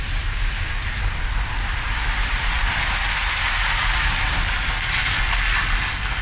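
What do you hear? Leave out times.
Steady rain falling during a thunderstorm.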